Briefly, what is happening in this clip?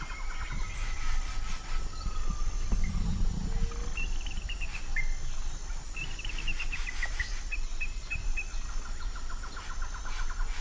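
Outdoor birdsong: several small birds chirping and trilling, with quick rising and falling whistles, over a fast, regular high-pitched pulsing.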